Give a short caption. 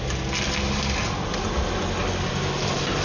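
Rustling of foil-faced foam insulation being handled, with scattered clicks and knocks.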